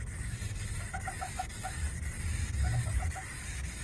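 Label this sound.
spray can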